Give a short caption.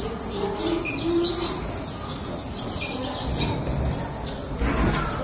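Steady high-pitched chorus of insects, running unbroken, with scattered short bird chirps and faint distant voices beneath it.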